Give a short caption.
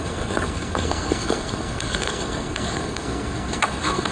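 Sheet of paper rustling and crackling as hands fold, crease and press it into shape, with scattered sharp crinkles.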